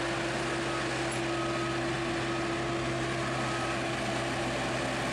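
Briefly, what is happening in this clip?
Diesel engine of a wheeled sugarcane grab loader running steadily under work.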